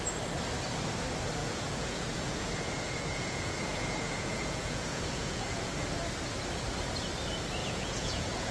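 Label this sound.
water feature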